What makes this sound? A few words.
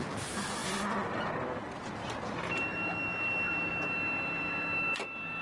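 diesel engine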